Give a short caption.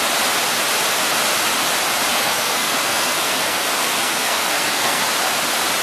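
Tall waterfall plunging into a pool: a steady, even rush of falling water.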